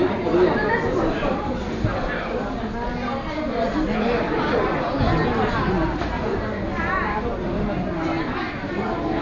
FuJia St., Shanghai - Market
Walking through the streets in traditional markets, Binaural recording, Zoom H6+ Soundman OKM II
Huangpu, Shanghai, China, 29 November 2013